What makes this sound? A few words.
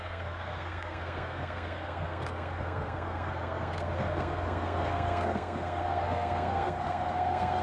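diesel train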